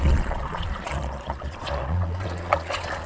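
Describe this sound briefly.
Water splashing and sloshing around a kayak under paddle strokes, with low wind rumble on the microphone.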